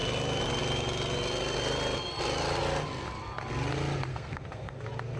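Engine of a caged S10 rock-crawling truck running hard as it climbs a rock ledge, with a steady high whine over it for the first two and a half seconds. After about three seconds the engine eases off and a run of sharp knocks and clicks follows.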